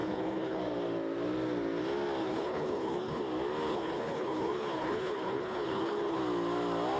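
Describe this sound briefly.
Engine of a tractor-pulling competitor running flat out under load, its revs wavering up and down.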